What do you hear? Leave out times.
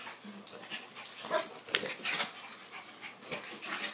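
Three Yorkshire terriers panting and scuffling as they play with a balloon.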